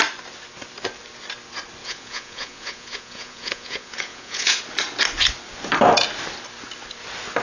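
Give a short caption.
Screwdriver backing out the screws that hold a hand plane's frog, and the frog being worked loose from the plane body: scattered small metallic clicks and scrapes.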